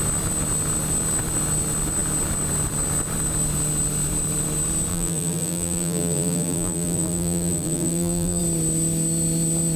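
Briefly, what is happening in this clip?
TBS Discovery quadcopter's brushless motors and propellers giving a loud, steady multi-rotor hum, picked up by the camera on board.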